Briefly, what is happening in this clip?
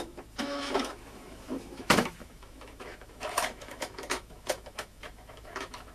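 Irregular small clicks and taps of hands working at a home sewing machine's needle plate and opening its drop-in bobbin cover.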